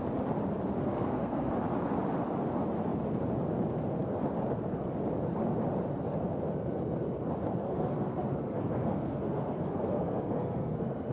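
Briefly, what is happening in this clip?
AV-8B Harrier II jump jet's Pegasus turbofan running as the jet taxis, a loud steady rushing roar.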